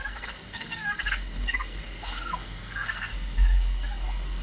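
Turkey calling in several short, rapid bursts over the first three seconds, with a low rumble about three and a half seconds in.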